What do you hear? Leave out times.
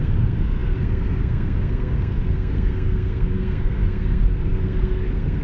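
Steady road and engine noise heard inside a moving car's cabin, with a constant low hum and a few brief thumps.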